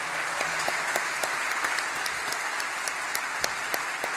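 Audience applauding: a steady wash of clapping with individual claps standing out.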